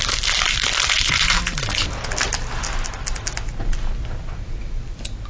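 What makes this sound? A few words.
candy wrapper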